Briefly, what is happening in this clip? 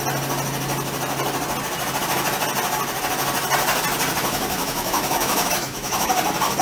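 A drawing stick scratching and rubbing across a large board in quick sketching and hatching strokes.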